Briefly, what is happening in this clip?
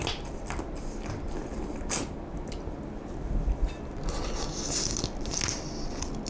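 Close-up eating of mala-spiced crayfish: wet chewing and sucking at the shells, with clicks and crackles of shell and several louder hissing slurps.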